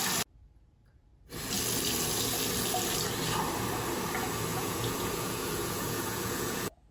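Bathroom faucet fitted with a Kinetic Reactor tap aerator, running a steady stream of water into the sink. The sound breaks off for about a second near the start. It then resumes with the stream splashing into a drinking glass held under it, and cuts off suddenly near the end.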